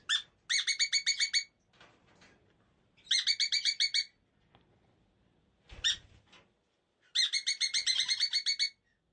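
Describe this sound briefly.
Emma's conures calling.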